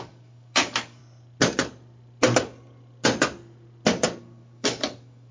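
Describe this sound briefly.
Solenoid coils of a 1981 Bally Medusa pinball machine firing one after another in the game's test mode.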